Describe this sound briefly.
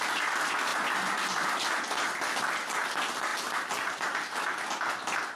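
Small audience applauding.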